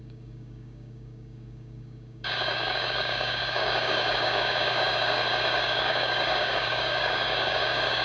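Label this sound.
CB radio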